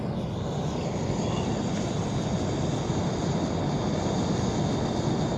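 Camping stove burner on a screw-on gas canister burning at full flame, a steady hiss.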